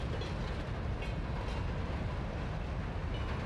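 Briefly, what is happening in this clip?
Long freight train of empty grain wagons rolling past steadily, with steel wheels rumbling and clacking on the rails.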